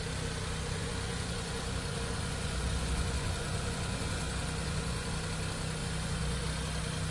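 Small Suzuki petrol engine idling steadily, heard with the bonnet open; it cuts off suddenly near the end.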